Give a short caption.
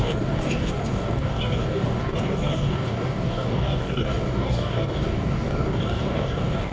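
Keihan 8000 series electric train running, heard from the front car.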